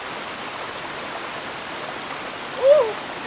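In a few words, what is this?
creek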